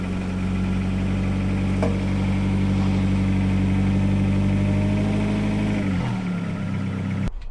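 2001 Ford Escort ZX2's four-cylinder engine idling steadily with the freshly reinstalled starter, then shut off about six and a half seconds in, its hum dropping in pitch as it winds down. A few sharp clicks follow in the last second.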